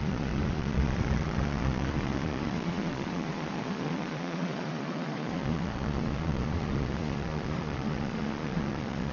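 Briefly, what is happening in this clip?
Steady rushing of a whitewater river's rapids, with a deep low rumble that cuts in and out several times.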